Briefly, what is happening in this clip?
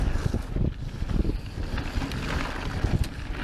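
Wind buffeting the camera microphone as a Santa Cruz Megatower mountain bike rides fast down a dry dirt and gravel trail, with the tyres rolling over the ground and frequent small knocks and rattles from the bike on the rough surface.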